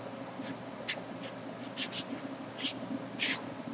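Felt-tip marker writing on paper: faint, short scratching strokes, several in quick succession.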